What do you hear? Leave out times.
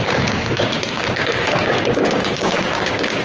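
Dense, continuous tapping with occasional thumps.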